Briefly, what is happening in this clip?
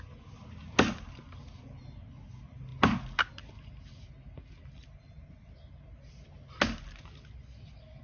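Felling axe chopping into a knotty log.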